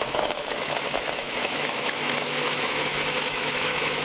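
Ninja Kitchen System 1200 blender running on its Blend setting, its stacked blade assembly chopping frozen fruit in a little water: a loud motor whir with rattling knocks at first. About two seconds in it settles into a steadier whir with a low hum, as the chopped fruit packs against the jar walls and leaves the blades spinning in a hollow.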